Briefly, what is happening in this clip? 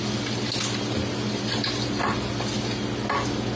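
A spoon stirring a wet mixture in a frying pan, soft squishing with a few light clicks of the spoon against the pan, over a steady low hum.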